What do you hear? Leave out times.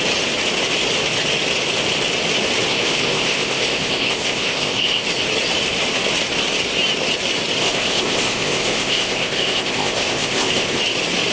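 Heavy rain pouring down, a dense, steady hiss of drops without a break.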